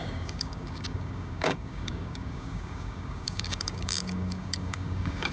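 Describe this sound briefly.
Scattered sharp metal clicks and clinks as a 13 mm socket is handled from a socket set.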